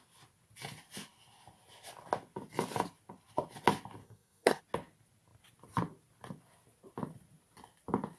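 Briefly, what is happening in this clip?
A spoon stirring thickening slime in a plastic bowl, in irregular scraping, clicking strokes. The mix of white glue, cornstarch and borax-glycerin activator is being worked until it firms into slime.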